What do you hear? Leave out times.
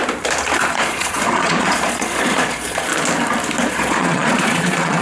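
Powdered thinset mortar pouring from a paper sack into a plastic bucket, with the paper sack crinkling and rustling in irregular crackles as it is tipped and shaken.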